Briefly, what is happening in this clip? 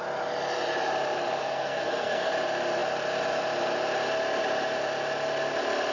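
Portable gasoline generator engine running steadily, its tone shifting a few times.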